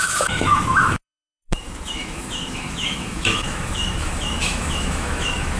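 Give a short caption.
Roasted chana and dry fruits poured into a stainless steel mixer-grinder jar, rattling and clattering against the metal in several separate bursts.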